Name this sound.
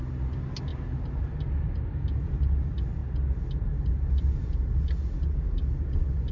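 car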